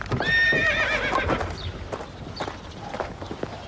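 A high, trembling animal call starting about half a second in and sliding down in pitch over about a second, followed by a few faint knocks.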